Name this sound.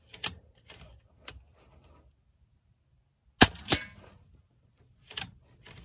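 air rifle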